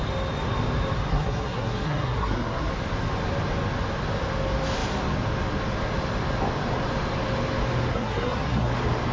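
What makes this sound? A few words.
vehicle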